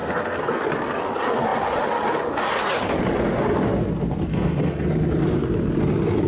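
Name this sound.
skateboard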